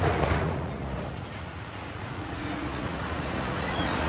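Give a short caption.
Diesel engine of a high-reach demolition excavator running steadily, mixed with passing road traffic, with a few short knocks from the demolition of brickwork.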